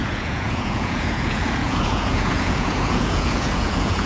Sound effects > Vehicles
Car-passing 23
car, drive, engine, hervanta, outdoor, road, tampere